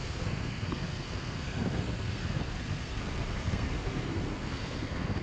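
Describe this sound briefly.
Dual-sport motorcycle riding under way: the engine runs steadily, mixed with wind rumble on the microphone.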